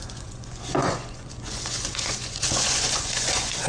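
Paper mailer bag being torn open and handled, the paper crinkling and rustling in ragged bursts that build through the second half.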